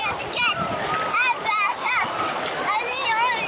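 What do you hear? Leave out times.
Water splashing as a man and a child play in shallow sea water, with a child's excited high-pitched squeals and voices throughout.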